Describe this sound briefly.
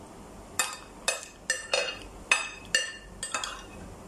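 Spoon and fork clinking and scraping against a dinner plate while eating, in an uneven run of short clicks.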